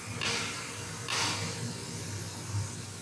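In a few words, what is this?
room tone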